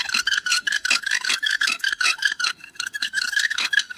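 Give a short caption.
Bow drill being worked: the wooden spindle rasps against the fireboard with each back-and-forth stroke of the bow.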